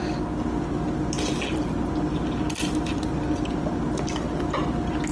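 A person eating rice noodle soup: quiet chewing and a few short slurps of noodles, over a faint steady hum.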